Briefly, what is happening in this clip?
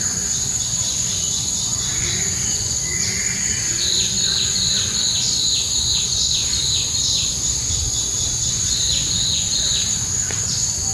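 Rainforest insects droning steadily at a high pitch.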